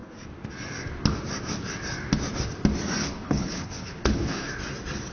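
Chalk writing on a blackboard: scratching strokes broken by several sharp taps as the chalk strikes the board.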